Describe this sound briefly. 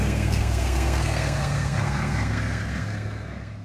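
Engine of an amphibious Humvee WaterCar running steadily as it motors in through the water and climbs out up a boat ramp, getting louder as it comes closer, with water washing off it as it leaves the water.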